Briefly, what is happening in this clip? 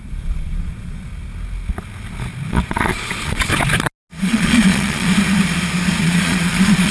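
Classic air-cooled VW Beetle driving at a steady speed, heard from a camera mounted on the car's body: a steady drone of engine and tyres under wind and road noise.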